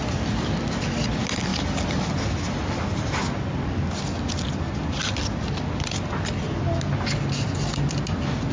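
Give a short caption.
Paper and cardboard handling: light rustling with scattered sharp clicks and taps as hands turn over the iPhone 12's paper-banded charging cable, its Apple sticker sheet and the cardboard box insert.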